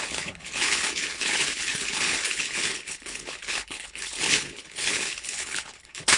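Plastic LEGO polybags full of bricks crinkling and rustling as they are handled and turned over. A sharp knock comes near the end.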